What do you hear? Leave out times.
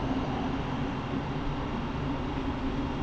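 Electric multiple-unit passenger train approaching slowly into the station, a steady low rumble.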